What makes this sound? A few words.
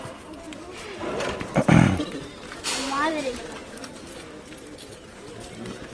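tiger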